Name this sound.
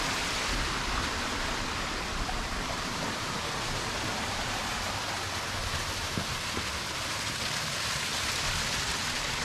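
stream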